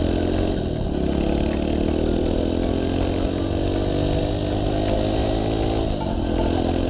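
Motorcycle engine heard from the rider's seat, pulling up through the gears. Its pitch climbs steadily, dips sharply twice (about one and six seconds in) as it shifts up, and climbs again after each shift.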